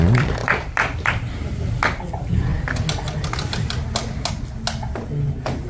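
Scattered hand-clapping from a small audience, thinning out within a couple of seconds to a few isolated claps.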